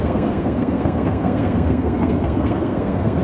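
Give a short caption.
Narrow-gauge railway carriages running along the track, heard from on board an open-sided wagon: a steady rumble and rattle of wheels on rails, with scattered clicks.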